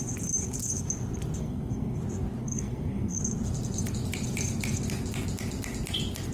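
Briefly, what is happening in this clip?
Shih Tzu puppy chewing and gnawing: a long, irregular run of small sharp clicks and crackles from its teeth and mouth.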